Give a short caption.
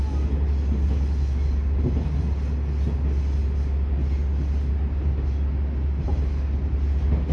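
Diesel railcar on the Tadami Line running, heard from inside the carriage: a steady low engine drone with the rattle and clicks of wheels over the rails.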